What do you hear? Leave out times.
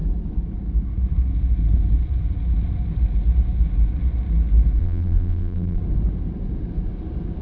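Drift trike coasting fast down a wet road: a steady rush of wind and road rumble from the wheels, with no engine.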